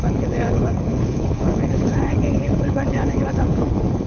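Wind rushing over the microphone of a TVS Apache motorcycle riding at speed, with engine and road noise beneath. It stays steady and loud throughout.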